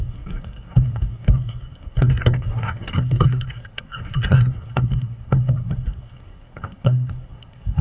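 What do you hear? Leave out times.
A flock of galahs feeding at close range: irregular taps, knocks and low thumps, with wing flaps, as the birds jostle around.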